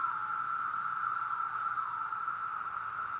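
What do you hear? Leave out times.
Dense chorus of periodical cicadas: a loud, steady, unbroken drone.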